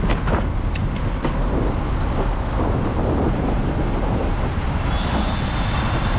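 Steady wind rush on the microphone and road noise from a bicycle riding along a city bike lane, with car traffic running alongside. A few short clicks in the first second or so, and a faint high tone about five seconds in.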